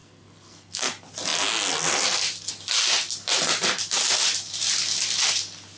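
A thin protective plastic film being peeled off a picture frame, crinkling and tearing in a string of rustling bursts that start half a second in and stop shortly before the end.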